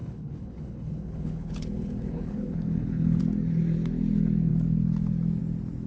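A motor vehicle's engine running nearby, a low steady drone that swells louder through the middle and eases near the end. A few crisp crackles of banana leaves being folded by hand.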